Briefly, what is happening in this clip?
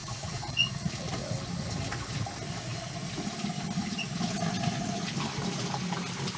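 Steady rushing, water-like noise, with a few scattered knocks and clicks.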